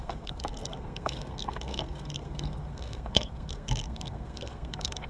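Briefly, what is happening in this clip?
Off-road vehicle driving over a gravel track, heard from inside the cab: a steady low engine drone under constant rattling and clicking as the cabin and loose items shake over the bumps.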